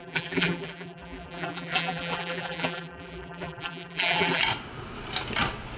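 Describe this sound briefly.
Spider crab clusters tossed by hand, a few at a time, into a large aluminum stockpot of boiling water.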